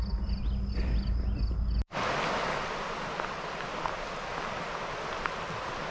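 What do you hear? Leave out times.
Wind buffeting the microphone with a steady high insect trill.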